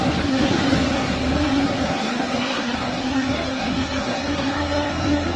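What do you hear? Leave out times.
Sonalika DI-50 RX tractor's diesel engine running steadily as the tractor works through a flooded paddy field, slowly fading as it moves away.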